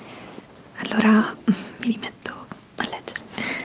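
Whispered speech, mostly breathy with one brief voiced stretch, broken by small sharp clicks.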